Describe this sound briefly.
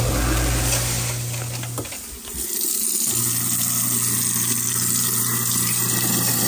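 Kitchen tap running into a sink.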